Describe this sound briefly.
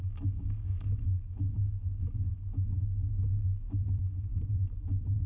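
Car driving through hurricane wind and rain.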